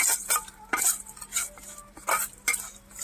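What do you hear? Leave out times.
Small whole fish and peeled prawns being tossed with turmeric and salt in a stainless-steel bowl.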